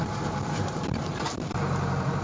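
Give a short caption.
Tractor engine running steadily under way, heard from inside the cab.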